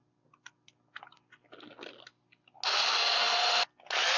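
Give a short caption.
Hands handling 3D-printed plastic housing parts and small M4 screws: scattered light clicks, knocks and scrapes.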